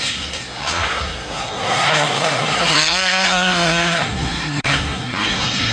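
Motocross bikes racing on a dirt track, their engines revving up and down through the throttle as they ride past, with a brief drop-out about four and a half seconds in.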